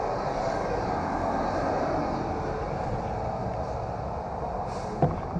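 A steady, loud rushing noise with a low hum underneath, unbroken throughout, with a brief sharp knock just before the end.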